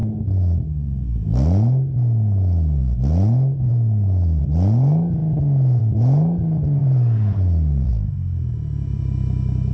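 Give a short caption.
Toyota Aristo's 2JZ twin-turbo straight-six heard at the tailpipe. It idles.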